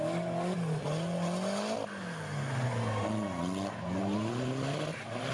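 Off-road 4x4 engines revving hard through a river crossing, the engine note rising and falling again and again as the throttle is worked, over the hiss and spray of water thrown up by the wheels.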